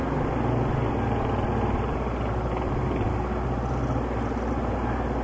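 ATV engine running steadily, a low drone with slight shifts in pitch.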